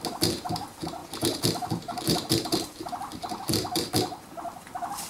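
Guinea pig drinking from a water bottle's metal spout: a run of small sharp clicks from its tongue working the spout, about three a second.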